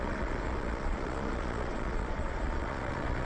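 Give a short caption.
Electric bike riding at speed.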